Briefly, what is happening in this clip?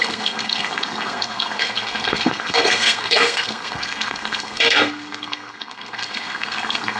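Curry sizzling in a black kadai while a metal spatula scrapes and clinks against the pan. Several sharp clanks stand out.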